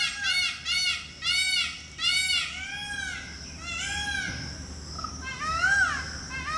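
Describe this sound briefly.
Peacock calling.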